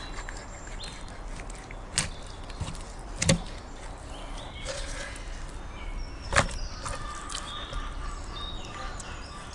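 Knife slicing raw beef heart on a wooden cutting board, the blade knocking sharply on the board three times. Birds chirp in the background.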